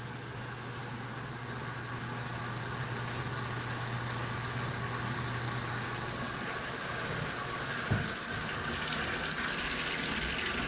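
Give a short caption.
Electric drain-cleaning machine running with a steady hum as its cable works a drain line clogged with lint and grease.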